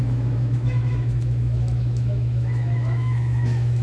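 A loud steady low hum, with faint drawn-out bird calls over it: a short one about a second in and a longer one lasting about a second near the end.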